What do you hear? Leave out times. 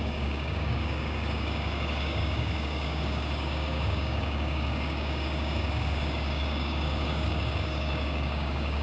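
Concrete pump truck running while pumping concrete up its boom: a steady heavy machinery din with a constant hum.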